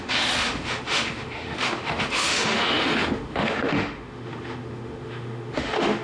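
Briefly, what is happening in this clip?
Cardboard packaging being handled.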